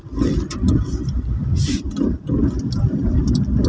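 Vehicle cabin noise while driving slowly: a steady low road and motor rumble with a few light ticks and rattles.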